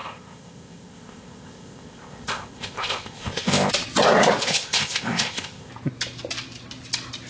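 A Border Collie tearing at a rope toy: a run of scuffs, thumps and growly dog noises starts about two and a half seconds in. It is loudest around the middle and trails off near the end.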